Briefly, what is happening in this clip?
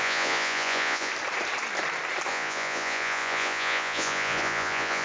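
Audience applauding.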